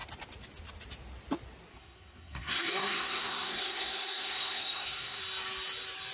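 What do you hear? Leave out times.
Cordless drill spinning a round bristle scrub brush against a vinyl car door panel, running in two steady whirring bursts.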